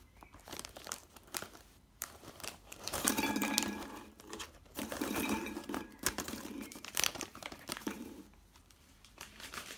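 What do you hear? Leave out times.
Plastic snack bag crinkling in irregular bursts as it is handled, tipped and shaken out to pour puffed millet rings onto a plate.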